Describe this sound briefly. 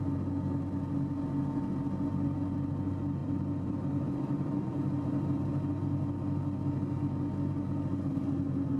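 Off-road jeep driving at steady highway speed, heard inside the cab: a constant drone of engine and tyre noise with a steady hum.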